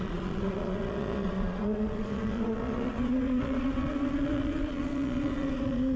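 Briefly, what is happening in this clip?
2024 Kawasaki ZX-6R's 636 cc inline-four engine running at cruise on the road, its note climbing a few times as the throttle is rolled on and otherwise holding steady, with wind noise underneath.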